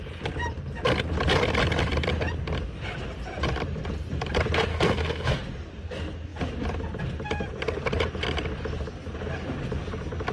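R68 subway train running through a tunnel and into a station: a steady low rumble with the wheels clicking and clattering on the rails.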